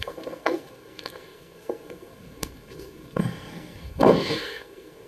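Handling sounds of a drill-mounted double-head sheet-metal nibbler being reassembled by hand: several light clicks as a wire circlip is worked into the groove of its aluminium head, then a louder brief scrape about four seconds in.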